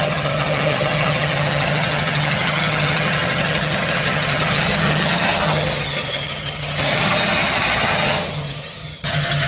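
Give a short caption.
Truck engine idling steadily with a deep, even note.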